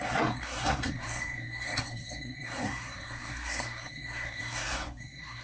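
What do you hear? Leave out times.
Traxxas TRX-4M mini crawler's small brushed motor and gears giving a thin high whine as it crawls, with knocks, clicks and scrapes of its tires and chassis on the course obstacles.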